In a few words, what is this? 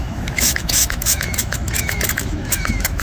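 spray bottle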